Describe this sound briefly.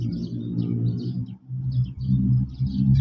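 Small birds chirping repeatedly.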